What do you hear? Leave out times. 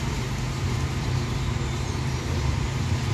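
Strong wind blowing through leafy trees, rustling the foliage, over a steady low rumble.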